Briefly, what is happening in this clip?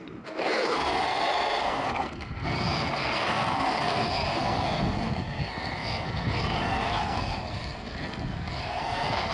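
Electric RC car driven hard in tight circles on asphalt.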